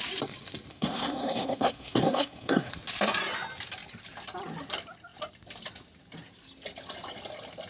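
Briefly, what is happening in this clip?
Shredded cabbage being handled wet in a bucket of water gives irregular rustling and squelching.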